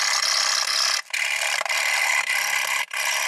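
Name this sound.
hacksaw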